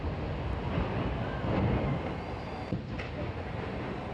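Large fireworks display: a dense, continuous rumble of explosions with a few sharper bangs standing out.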